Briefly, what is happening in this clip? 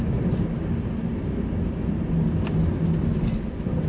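Car driving through a road tunnel: a steady low engine and tyre drone that keeps up throughout.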